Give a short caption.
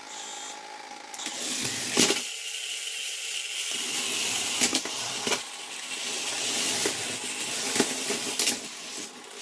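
Small electric drive motors of Hexbug BattleBots toy robots whirring as they drive and turn, with frequent sharp plastic clacks and knocks as the robots hit each other and the arena's wooden walls.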